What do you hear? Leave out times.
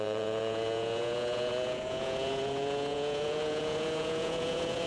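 Racing kart's two-stroke engine heard from the driver's seat, revving up along the straights and dropping in pitch for the corners.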